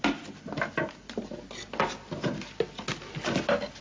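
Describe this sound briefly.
Clatter of handling a loose wooden floorboard and cutlery: wooden knocks and scrapes as boards are lifted and set back, mixed with the clink of metal forks.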